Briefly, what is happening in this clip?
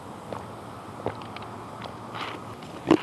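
Ice being bitten and crunched close to the microphone.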